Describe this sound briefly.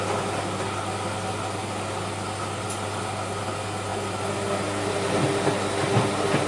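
AEG Lavamat Protex L72475FL front-loading washing machine tumbling a wet load. The drum motor hums steadily under the sloshing and soft thudding of laundry and water in the turning drum. The sound grows louder and quieter in turns as the drum slows and turns again.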